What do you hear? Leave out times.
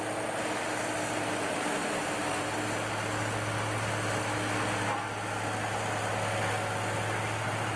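Diesel engine of a Komatsu GD505A motor grader running steadily as it works the gravel.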